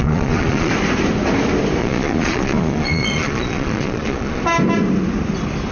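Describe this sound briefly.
Truck engines running as loaded lorries drive off a ferry over its steel loading ramp, with a couple of dull thumps as wheels cross the ramp plates.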